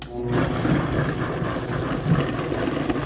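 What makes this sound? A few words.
blender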